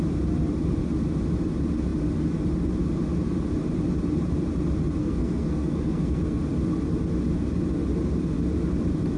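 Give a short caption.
Cabin noise of a Boeing 737-700 on the ground with its CFM56-7B engines at idle: a steady low hum and rumble that does not change in pitch or level.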